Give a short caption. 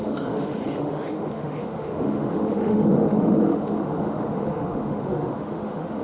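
Open-air ambience at a cricket ground.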